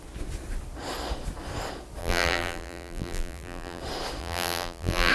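A woman's breathing during a warm-up exercise, several soft breaths through the nose, the strongest about halfway through.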